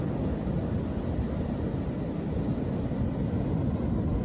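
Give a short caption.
Ocean surf: waves breaking and foamy swash washing up over the sand, a steady rushing noise without a break.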